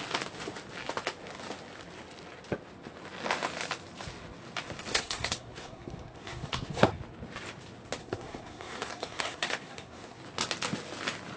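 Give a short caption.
Parcel packaging crinkling and tearing in irregular bursts as it is opened by hand.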